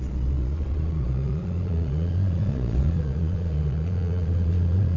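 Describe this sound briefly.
Inside a MAZ-203 city bus under way: engine and road noise.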